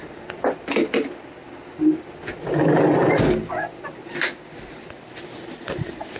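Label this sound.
dog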